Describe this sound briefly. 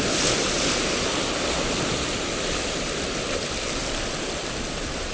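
Sea surf washing and breaking over shoreline rocks, a steady rush of water, with wind buffeting the microphone.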